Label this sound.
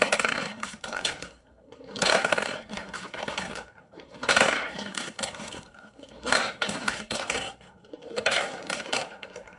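marble run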